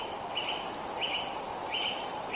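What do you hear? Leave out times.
Forest ambience.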